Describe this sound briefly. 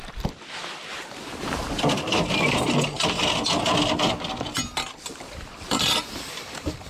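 Handling noise as a large smallmouth bass is laid on a measuring board on a boat's carpeted deck and picked up.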